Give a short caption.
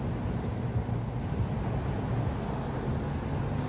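Atlantic surf breaking and washing up a sandy beach, with wind buffeting the microphone and a low steady hum underneath.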